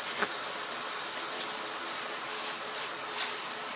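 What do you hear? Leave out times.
Metal cooking pots and lids clinking and knocking a few times as they are moved about on the cooker, over a steady high-pitched whine.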